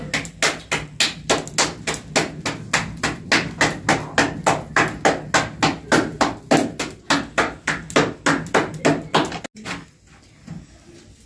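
Roti dough being slapped flat between the palms by hand, a steady run of about four pats a second that stops about nine and a half seconds in.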